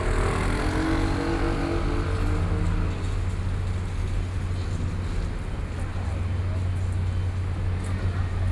中山區桓安里, Taipei City - Walking across the different streets
Walking across the different streets, Traffic Sound, Market, Binaural recordings, ( Keep the volume slightly larger opening )Zoom H4n+ Soundman OKM II
Zhongshan District, Taipei City, Taiwan, 15 February 2014, ~14:00